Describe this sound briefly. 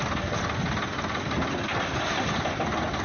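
Sonalika DI 47 RX tractor's diesel engine running while its raised tipping trailer dumps a load of stones and mud.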